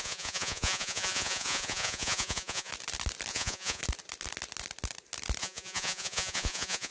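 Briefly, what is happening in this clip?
Standard Fireworks Emoji Fountain, a ground firework fountain, burning.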